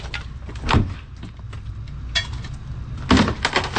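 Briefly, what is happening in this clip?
Rotted wooden rim joist being pried and ripped out by hand.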